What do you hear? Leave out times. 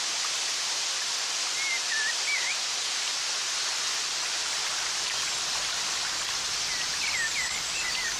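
Steady rush of running water from a waterfall or stream.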